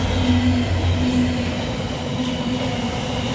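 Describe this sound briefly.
Freightliner Class 66 diesel locomotive passing on a container freight train.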